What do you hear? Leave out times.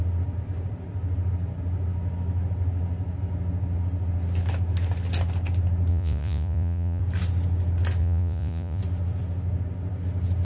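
A steady low hum.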